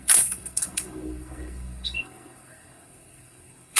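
Homemade PVC-pipe rubber-band shooter firing at plastic cups: sharp snaps of the band being released and the shot striking, with a loud snap about a third of a second in, lighter clicks around one second, and another loud snap at the very end.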